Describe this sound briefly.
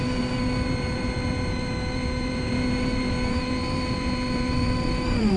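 EasyStar RC plane's 2835/16 brushless motor and propeller, heard from on board.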